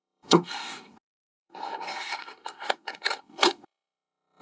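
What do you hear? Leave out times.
Magnetic balls clicking as pieces are snapped onto a magnet-ball wall.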